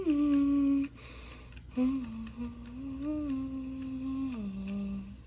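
A person humming a slow, wordless tune with closed lips, holding long notes that step downward in pitch. The humming breaks off for about a second partway through, then picks up again on lower notes and stops shortly before the end.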